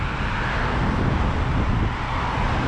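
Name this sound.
wind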